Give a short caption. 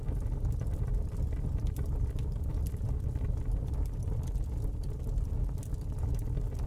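Wood fire burning in a fireplace: a steady low rumble of flames, with irregular sharp crackles and pops from the burning logs, a few of them louder than the rest.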